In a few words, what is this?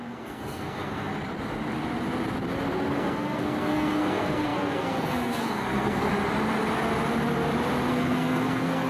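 truck engine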